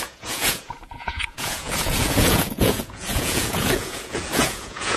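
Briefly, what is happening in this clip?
Plastic wrapping and bubble wrap rustling and crinkling as packaging is handled, in irregular bursts with sharp clicks and crackles.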